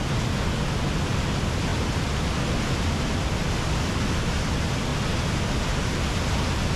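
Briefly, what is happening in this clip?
The Garonne spilling over the Bazacle weir in heavy, muddy flow: a steady, loud roar of falling and churning water with a deep rumble underneath.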